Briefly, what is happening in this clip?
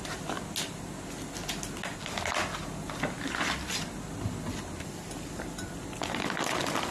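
Handling noises: scattered crinkling and rustling with a few sharp clicks.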